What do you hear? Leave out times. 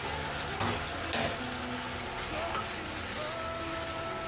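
Thick chicken stew sizzling in a nonstick pot over high heat while it is stirred and tossed with a spatula. Three sharp knocks of utensils against the pot cut through.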